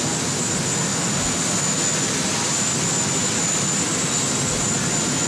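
Marine One, a Sikorsky VH-3D Sea King helicopter, running on the ground with its rotor turning: a steady turbine whine over a heavy rotor and engine rumble.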